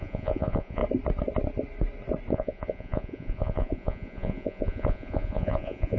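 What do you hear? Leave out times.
Scuba regulator exhaust heard underwater: two long gushes of exhaled bubbles.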